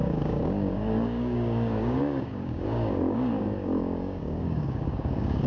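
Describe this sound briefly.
Enduro motorcycle engines revving up and down in short blips at low speed.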